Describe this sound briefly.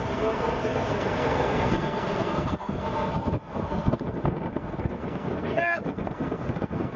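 Kick-scooter wheels rolling fast over asphalt and paving stones, a continuous rough rumble, with road traffic mixed in.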